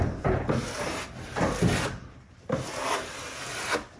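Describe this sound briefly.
Repeated rubbing strokes of a hand-held smoothing tool swept across freshly hung ceiling wallpaper, an irregular run of swishes that start and stop.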